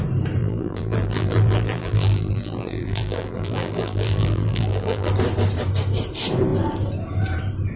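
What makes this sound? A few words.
knife cutting bread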